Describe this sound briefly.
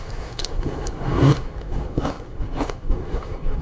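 Close-miked crunching and chewing of shaved ice, with many sharp, irregular crunches as packed chunks and spoonfuls are bitten and chewed.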